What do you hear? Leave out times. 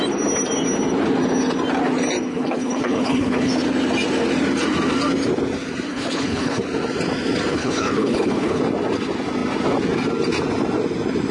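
Komatsu PC200 hydraulic excavator traveling on its steel crawler tracks up onto a self-loader truck's deck, its diesel engine running steadily under a constant clatter of track links knocking.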